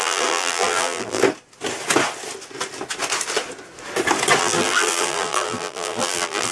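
Cardboard laptop box being handled and opened by hand: the flaps and sides scrape and rub, with a few light knocks. The handling stops briefly about one and a half seconds in, then starts again.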